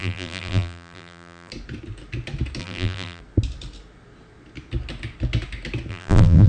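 Typing on a computer keyboard: irregular runs of keystrokes. Near the end, several much louder sharp knocks.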